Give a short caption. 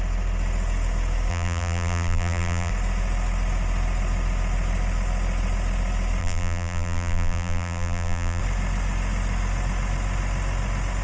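Vehicle engine idling steadily with a low, even hum.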